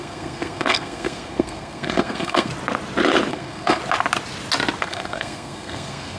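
Plastic food container of dry cat food being handled and opened: a string of sharp clicks and crackly rustles, the loudest about three and a half seconds in.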